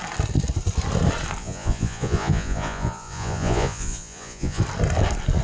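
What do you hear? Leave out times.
Footsteps crunching through fresh snow, one step after another at a walking pace.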